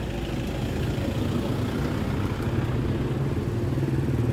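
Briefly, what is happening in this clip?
Street traffic: engines running.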